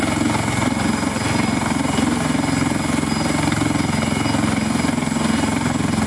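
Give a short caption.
Philippine Navy AW159 Wildcat helicopter running on its pad.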